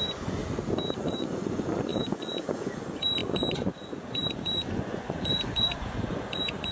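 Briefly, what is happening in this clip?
Heavy diesel earthmoving machinery running under load with a steady rumble, while a high-pitched warning alarm sounds short beeps, mostly in quick pairs, again and again over it.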